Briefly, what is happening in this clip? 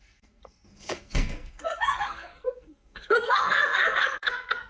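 A person laughing and giggling in short bursts.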